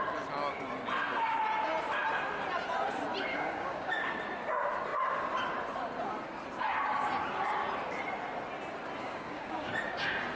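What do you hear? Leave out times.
Dogs barking and yipping in short, sharp calls at irregular intervals, over a steady background of crowd chatter.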